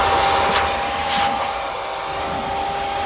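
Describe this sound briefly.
Handheld corded electric air blower running steadily, a motor whine over rushing air, as it blows air into the spout of a plastic jerrycan.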